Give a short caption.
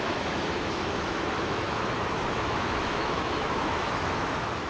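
Jet engines of a twin-engine Airbus widebody airliner at takeoff thrust.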